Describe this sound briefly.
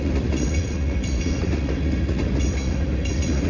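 Freight train cars rolling past close by: a steady low rumble with wheels clacking over the rail.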